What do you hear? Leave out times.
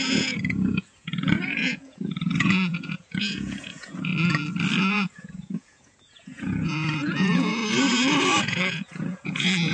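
Pig grunting and squealing in harsh, repeated bouts with short breaks between them, as it waits for the feed of chopped greens being mixed in front of it.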